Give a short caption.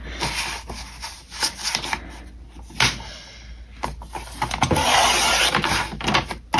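Sliding paper trimmer cutting a sheet of paper.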